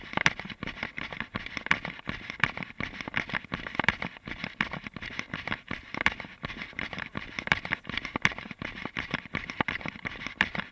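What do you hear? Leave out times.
Dense, irregular crackling and clicking of a runner's footfalls on a gravel path, mixed with the jostling of a body-worn camera.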